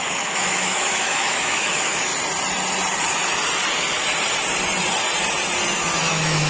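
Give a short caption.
Handheld angle grinder with a cutting disc running continuously, cutting through screws too corroded to unscrew; its pitch sags and recovers as the disc bites and frees.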